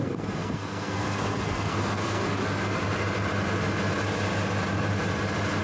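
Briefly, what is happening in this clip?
A motorboat's engine running steadily with a low hum, under wind and water rush.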